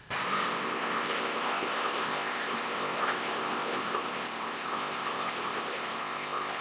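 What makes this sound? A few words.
running water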